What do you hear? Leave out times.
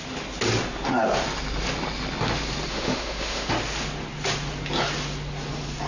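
Brioche dough slapped down onto a worktop by hand as it is kneaded. There are about six dull slaps at irregular intervals.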